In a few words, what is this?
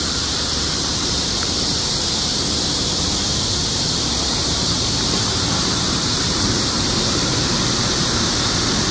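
cicada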